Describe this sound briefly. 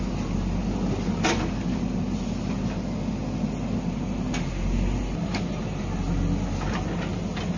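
JCB backhoe loader's diesel engine running steadily while its backhoe bucket breaks down a low brick-and-concrete wall, with scattered knocks and cracks of breaking masonry.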